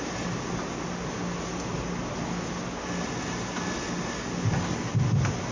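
Steady room noise: an even hiss with a low hum, and a few short low sounds about four and a half seconds in.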